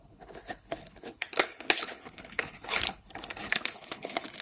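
Plastic packaging crinkling and a cardboard box rustling as a boxed portable speaker is pulled out of it, in irregular crackles and clicks.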